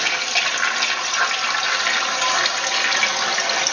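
Toilet flushing: a steady rush of water through the bowl, the flush already under way.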